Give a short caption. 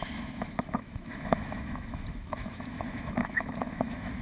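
Sea kayak being paddled: the paddle blades dip in a recurring rhythm, with small splashes, drips and water sounds along the hull.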